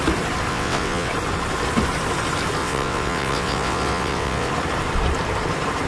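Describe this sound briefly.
A motor running steadily with an even hum, and a few dull low knocks.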